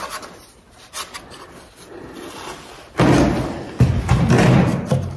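A few faint clicks and rustles, then scraping and rubbing noises in two stretches from about three seconds in.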